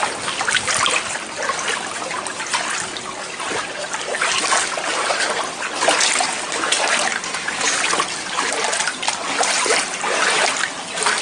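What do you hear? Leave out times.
Someone wading through shallow floodwater.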